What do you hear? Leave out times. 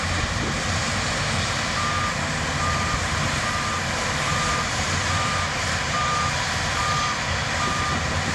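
Shantui DH17C2 bulldozers' diesel engines running under load as they push mud.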